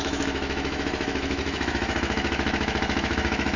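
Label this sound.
motorcycle engine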